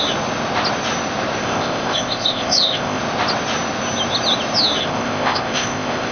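A bird singing a short phrase of a few quick, high, falling chirps, repeated three times about two seconds apart, over a steady faint outdoor hiss.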